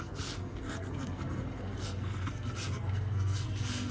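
Pen writing on paper: a few short scratchy strokes as numbers and symbols are written, over a steady low hum.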